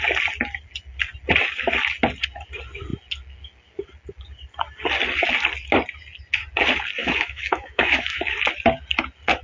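A bare hand squishing and kneading chicken pieces through a thick, wet gram-flour (besan) batter in a stainless steel bowl, in irregular bursts with short pauses. A few sharp clicks come through, the loudest about five and a half seconds in and near the end.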